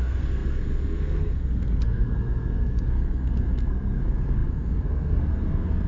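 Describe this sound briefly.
Car driving on a country road, heard from inside the cabin: a steady engine and road rumble.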